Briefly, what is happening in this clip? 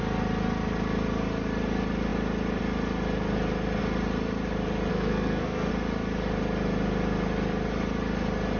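Riding lawn tractor's small engine running steadily under load while towing a car off a trailer.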